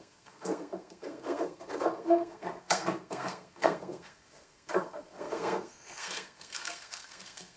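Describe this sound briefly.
Pieces of a light wooden boat stand being handled and slotted together: irregular knocks, taps and scraping of wood on wood.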